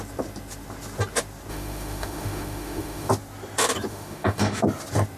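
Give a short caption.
Small metal tools and plates being handled on a workbench: scattered clicks and taps as a caliper and parts are set down and picked up.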